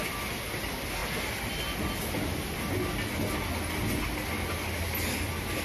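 Electric suburban local train running over the rails, wheels clicking over the joints above a steady rumble, heard from on board. A low steady hum comes in about halfway through.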